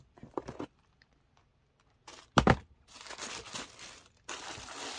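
Plastic packaging and tissue paper crinkling as they are handled. There is a short loud crackle about two seconds in, then steady crinkling through the second half.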